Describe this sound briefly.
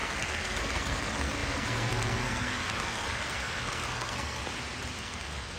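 HO scale model passenger train rolling past on track, a steady hiss of small metal wheels running on rails.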